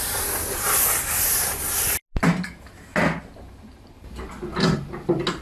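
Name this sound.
cloth wiping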